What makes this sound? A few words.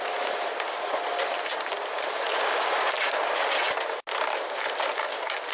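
hand tool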